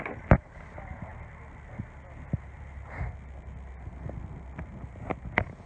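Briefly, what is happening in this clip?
A horse feeding from a plastic bucket: irregular knocks and clicks as its muzzle works in the bucket, over a low rumble.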